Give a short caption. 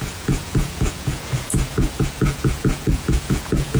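Graphite pencil (4B) flicking short, quick strokes across smooth hot-pressed drawing paper, drawing fur hairs.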